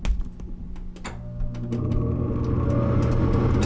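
Gas furnace draft inducer motor starting up about a second in, then running with a steady hum as the furnace begins its start-up sequence. A few sharp clicks come before and during the start.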